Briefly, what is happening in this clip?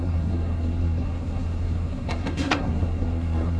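Diesel engine of a JCB 3DX backhoe loader running steadily as it loads soil into a tractor trolley.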